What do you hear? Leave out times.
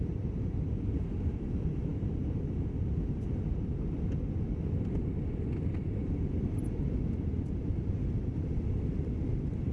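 Jet airliner cabin noise during descent: a steady, even low rumble of engine and airflow noise.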